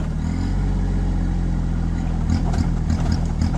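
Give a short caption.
Kubota compact tractor's diesel engine running steadily under varying load.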